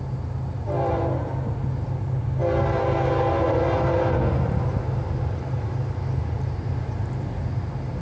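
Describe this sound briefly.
Florida East Coast Railway freight train's diesel locomotive horn sounding as the train approaches.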